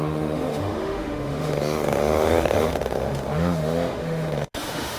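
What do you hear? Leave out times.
Engine of a radio-controlled aerobatic airplane, its pitch rising and falling as the throttle and manoeuvres change.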